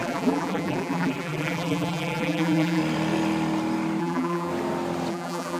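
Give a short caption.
Boat outboard motor running steadily.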